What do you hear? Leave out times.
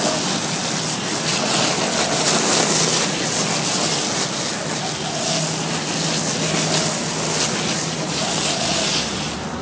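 Garden hose spraying water onto dry straw mulch.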